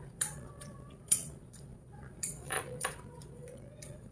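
Mouth smacks and sucks as food-covered fingers are licked clean: a few short, sharp wet smacks spaced out, the sharpest about a second in.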